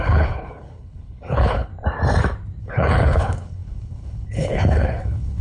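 A large dinosaur's heavy, breathy snuffles: five separate breaths about a second apart, the loudest one about halfway through, as the creature sniffs at the tent.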